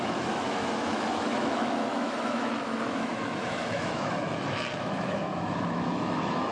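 A pack of WISSOTA Street Stock race cars with V8 engines running together at racing speed on a dirt oval, loud and steady throughout.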